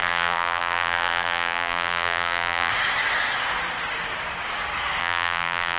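Several 1/8-scale RC off-road buggies racing together, their small high-revving motors making a steady, dense buzz that dips slightly about three and a half seconds in.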